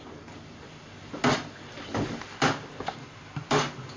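A metal spoon knocks sharply against a metal roasting tin three times, about a second apart, with a few fainter ticks between, as it scoops melted wax.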